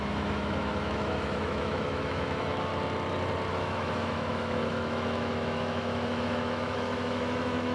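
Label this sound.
diesel truck engine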